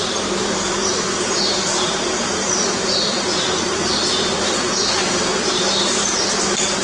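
A steady low buzzing hum, with short high chirps that fall in pitch, about one or two a second.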